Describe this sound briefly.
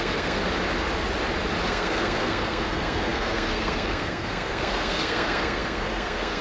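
Heavy rain on a moving car and tyres hissing on the wet road, heard from inside the cabin: a steady rushing that swells several times.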